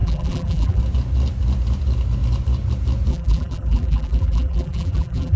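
LS1 V8 idling, heard close up at the exhaust, with a lumpy, uneven chop. The ECU's zero-demand ignition angle has just been cut to fake a bigger cam (ghost cam), making the idle speed jump around.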